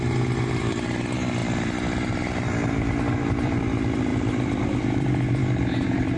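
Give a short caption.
Two-stroke chainsaw engine running steadily.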